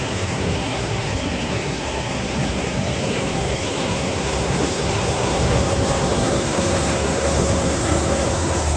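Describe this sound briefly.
LGB F7 G-scale model diesel train running on a garden railway.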